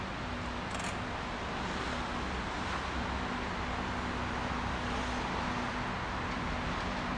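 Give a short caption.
Road traffic on a city street: a steady low rumble of engines with a faint constant hum.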